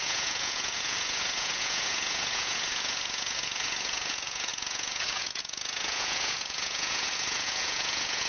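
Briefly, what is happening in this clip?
Walk-behind cultivator's small petrol engine running steadily under load, its rotary tines churning through soil and weeds as it hills up crop rows.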